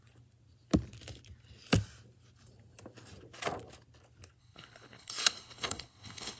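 Handling noise from a hardcover picture book in a crinkly plastic library jacket being moved about close to the microphone. Two sharp knocks about a half and one and a half seconds in, then scattered rustling, scraping and small clicks.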